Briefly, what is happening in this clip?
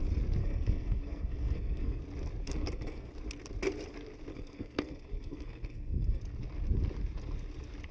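Mountain bike riding fast down a rocky, gravelly trail: steady rumble of wind on the microphone and tyres on loose stone, with scattered sharp clicks and knocks from the bike rattling over rocks.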